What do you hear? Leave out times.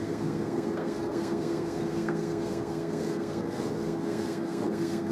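Cloth wiping a chalk-covered blackboard, erasing it in quick, even back-and-forth strokes, over a steady low hum.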